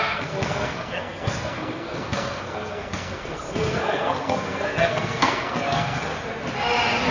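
Voices of players talking across a large, echoing indoor training hall, with scattered sharp knocks of baseballs; the loudest single crack comes about five and a half seconds in.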